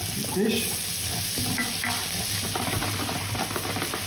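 Chopped onions sizzling in butter and oil in a frying pan, stirred with a wooden spoon that scrapes and taps against the pan with small ticks.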